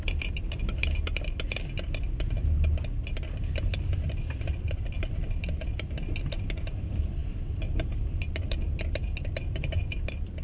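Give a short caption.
Inside a moving passenger train carriage.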